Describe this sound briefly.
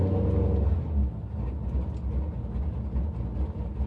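A 2005 Pontiac GTO's LS2 V8, fitted with an aftermarket cam, heard from inside the cabin.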